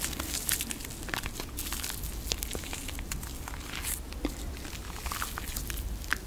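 Hands rubbing and brushing together close to the microphone: soft swishes that come and go, with many small crackling clicks.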